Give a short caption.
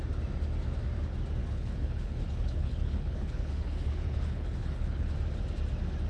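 Steady low rumble of the cruise ship Serenade of the Seas' engines as it sails past, with a few faint chirps over it.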